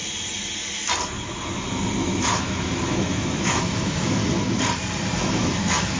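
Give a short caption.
TS-20B aircraft turbo starter, a small gas turbine, being started on gas.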